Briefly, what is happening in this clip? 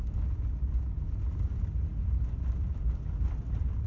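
Airbus A380 takeoff heard inside the upper-deck cabin: a loud, steady low rumble of the four jet engines at takeoff thrust and the wheels on the runway.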